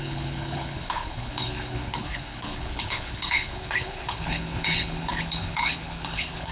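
Diced bell pepper sizzling in oil and butter in a saucepan, with a spoon clicking and scraping repeatedly against the bowl and the pan's rim as the pepper is scraped in, several sharp clicks a second from about a second in.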